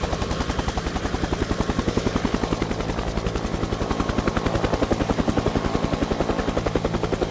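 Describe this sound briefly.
Helicopter sound, steady rotor chop over a low engine drone, added to the broadcast by the channel rather than picked up live.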